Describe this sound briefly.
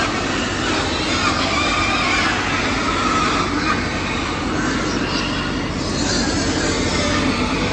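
Young pigs, about two months old, crowded along a feed trough and competing for feed. A continuous noisy din runs throughout, with short, wavering high squeals scattered through it and a steady low hum beneath.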